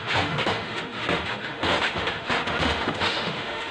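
Boxing gloves smacking against handheld punch mitts. The sharp slaps come in quick, irregular combinations of two or three, the loudest about a second in.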